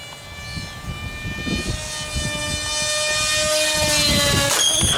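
The electric motor and propeller of a foamboard RC plane whine as it flies overhead, growing louder and sliding slightly down in pitch, with wind rumbling on the microphone. A brief sharp noise comes near the end.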